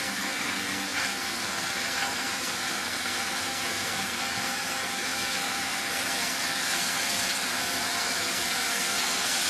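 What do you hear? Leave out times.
1994 Citizen E32 CNC Swiss-type lathe running a machining cycle: steady hum of its spindles and drives with coolant spraying and splashing inside the enclosure.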